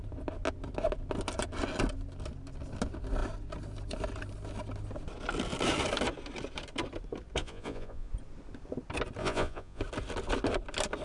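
Packaging being handled: a cardboard box opened and a clear plastic clamshell tray with a car socket adapter taken out and turned in the hands. Scattered clicks, taps and scrapes, with a louder crinkling rustle about five and a half seconds in.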